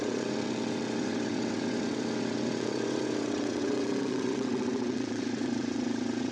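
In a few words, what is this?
motorcycle engine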